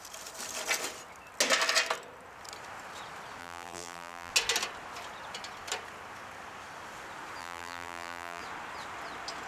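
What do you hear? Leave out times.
Metal tongs clacking and a log knocking onto charcoal in a steel grill.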